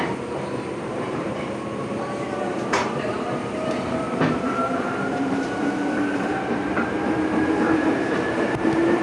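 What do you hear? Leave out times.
Electric commuter train pulling away and gathering speed, heard from inside the carriage: the motor whine rises steadily in pitch over the running rumble of the cars. Occasional clicks come from the wheels.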